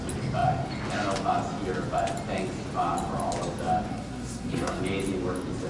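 A man speaking, too indistinct for the words to be made out, with a few light clicks.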